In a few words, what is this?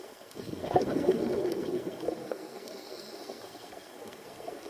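scuba bubbles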